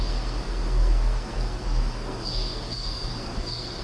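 A faint, high, steady insect trill, heard briefly at the start and then in two stretches of about a second from halfway on, over a low steady background rumble.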